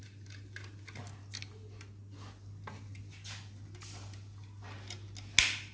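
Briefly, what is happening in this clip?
Small clicks and taps from a tester screwdriver turning terminal screws and from wires being pushed into the terminals of a plastic modular switch board.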